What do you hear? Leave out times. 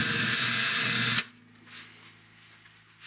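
Handheld power drill with an 11/64-inch bit running at speed, boring a bridge pin hole through a wooden guitar bridge.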